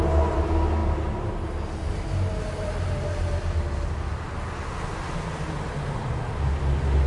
Court-St.-Étienne, Belgique - N25 à Defalque
A very dense trafic on the local highway, called N25. There's a lot of trucks !
Court-St.-Étienne, Belgium, 4 October, 07:00